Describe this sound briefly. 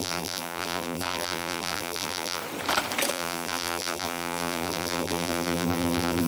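Ride noise from a bicycle on city streets.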